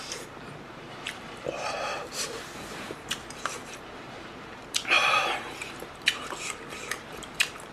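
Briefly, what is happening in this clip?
A person slurping chicken soup with glass noodles from a spoon and cup: four or five short slurps, with chewing and sharp light clicks of the spoon in between.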